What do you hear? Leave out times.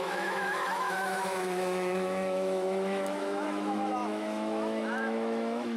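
Hill-climb race car's engine under hard acceleration, revs climbing and dropping again and again through gear changes and braking for bends.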